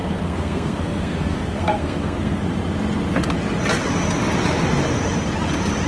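Spiral round duct forming machine running, its electric motor and forming rollers rolling galvanized steel strip into spiral duct with a steady mechanical hum. A few sharp metallic clicks come about three and a half seconds in, and a thin high whine joins soon after.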